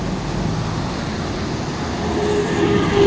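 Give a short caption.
Stadler Tango ABe 8/12 tram of the Appenzeller Bahnen passing close by at low speed: its wheels rumble on the rails under a steady drive tone.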